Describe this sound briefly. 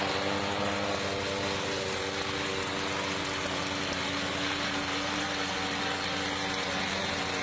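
Lawn mower engines running steadily: a walk-behind rotary mower cutting grass on a slope and a John Deere ride-on lawn tractor, a continuous drone.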